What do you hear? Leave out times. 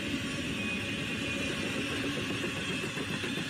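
Norfolk Southern double-stack intermodal freight train rolling past, a steady rumble and rush of wheels on rail.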